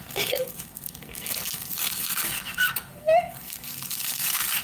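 Chef's knife chopping spring onions on a wooden cutting board: a run of irregular crisp cuts. A short voice sound comes about half a second in, and a louder one a little after three seconds.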